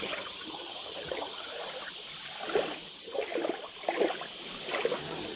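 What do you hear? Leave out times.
Water splashing and sloshing at the shoreline as a hooked carp is drawn in and lifted out in a landing net, with scattered knocks and rustles from handling the net and fish over a steady hiss.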